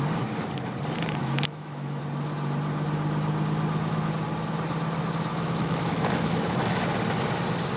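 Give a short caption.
Vehicle engine and road noise heard from inside the cab in slow traffic.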